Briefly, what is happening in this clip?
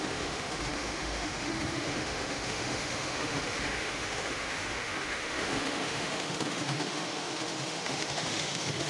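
Lionel O-gauge model trains running on three-rail metal track.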